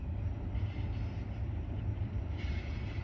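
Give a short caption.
Freight train cars rolling past: a steady low rumble.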